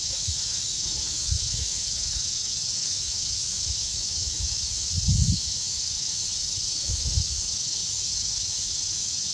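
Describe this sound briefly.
Steady high-pitched drone of insects in the forest canopy.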